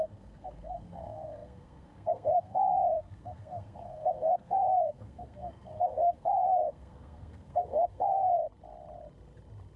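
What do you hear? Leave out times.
Spotted dove cooing.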